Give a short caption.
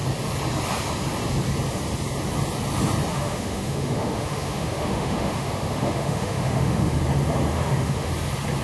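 Pressure washer spraying a car: a steady hiss of the water jet on the bodywork over a low, even hum.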